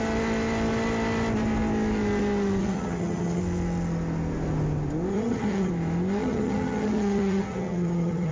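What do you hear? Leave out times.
Ford Pinto race car's engine heard from inside the car, running at high revs on track.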